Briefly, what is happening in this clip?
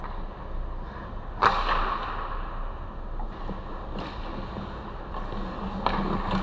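Ice hockey play in an indoor rink: skates scraping on the ice and scattered clacks of sticks and puck.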